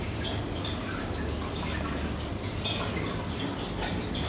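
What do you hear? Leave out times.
Tap water running into a kitchen sink while dishes are washed, with scattered light clinks of crockery.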